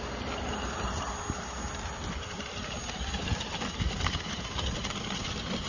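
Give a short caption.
Small electric motors of a street-sweeper prototype built on a ride-on toy jeep, running steadily with a whir and a rush of air as it rolls along the curb.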